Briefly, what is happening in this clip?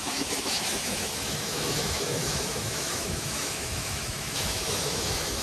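Pressure-washer jet hissing steadily as it rinses snow foam and mud off a car's bodywork, rising and falling a little as the lance moves.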